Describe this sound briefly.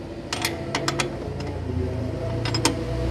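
A ratchet and spanner working the engine-mount bolts.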